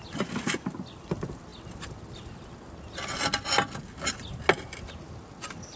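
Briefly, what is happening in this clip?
Ridge cap tiles being handled and set in place on a tile roof: scattered knocks and clicks of tile on tile.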